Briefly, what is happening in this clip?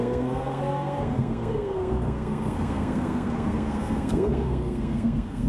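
Loud sports-car engines revving and accelerating, the engine note climbing and dropping in pitch several times.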